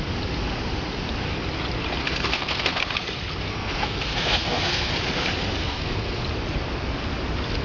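Water splashing over a steady rushing noise, with bursts of splashing about two and four seconds in.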